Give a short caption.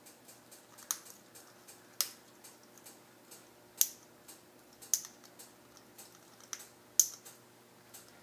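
Eclectus parrot's beak crunching bits off a dry, uncooked pasta noodle.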